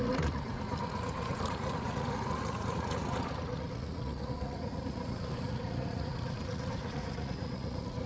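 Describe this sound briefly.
A boat's outboard motor runs steadily under way, with a few sharp knocks along the way.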